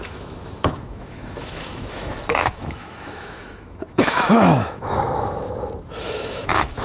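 A man out of breath, gasping and sighing, with a long falling groan about halfway through. A few sharp knocks, like objects set down on a hard surface, come before and after.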